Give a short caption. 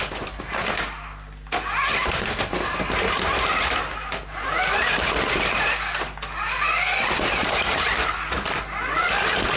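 New Bright Ram RC monster truck's battery-powered electric drive motor and gears whining in repeated bursts, the pitch rising and falling with the throttle. Its rubber tyres knock and clatter over plastic bottle caps and plastic tubes.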